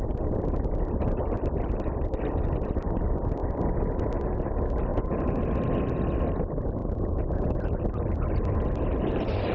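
Racing kart engine running at speed, heard from the onboard camera on the kart. The sound thins out about five and a half seconds in and builds again near the end.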